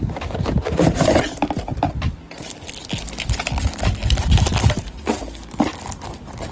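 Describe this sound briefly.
Cardboard box and plastic bag being handled by hand: irregular rustling and crinkling with small knocks as the plastic-wrapped range extender comes out of its box.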